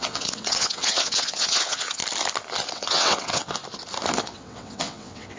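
Foil trading-card pack wrapper crinkling and tearing as it is opened by hand: a dense run of sharp crackles that stops about four and a half seconds in.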